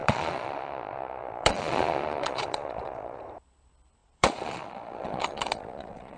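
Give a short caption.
Hunting rifle shots fired one after another, many in all, each a sharp crack with a long echoing tail, in groups broken by sudden short silences.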